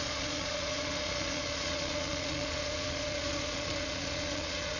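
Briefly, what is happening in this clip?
JCB tracked excavator's diesel engine running steadily, with a constant hum and whine throughout.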